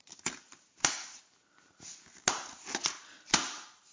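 Plastic DVD case being handled and snapped shut: a run of about five sharp plastic clicks, the loudest about three and a half seconds in.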